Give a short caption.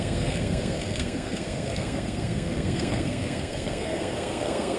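Steady rush of wind over a helmet-mounted action camera's microphone, mixed with the rumble of mountain bike tyres rolling fast on a concrete trail, with a few faint rattles early on.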